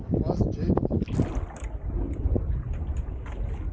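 Wind rumbling on the microphone aboard a small boat at sea, a steady low buffeting, with a few short bits of voice in the first second and a half.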